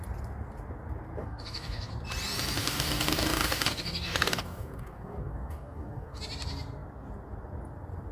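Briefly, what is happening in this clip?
Cordless drill driving screws into wooden door posts in a few short runs. Its motor speeds up and slows down.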